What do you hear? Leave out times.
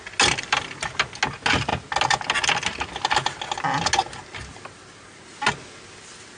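Irregular clicks, taps and rattles of a cassette deck's plastic parts and circuit board being handled and pried free of their retaining clips.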